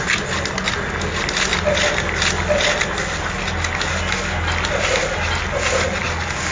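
Labrador dog eating from a stainless steel bowl: irregular wet chewing and licking smacks, with scattered sharp clicks of its mouth and teeth against the steel bowl.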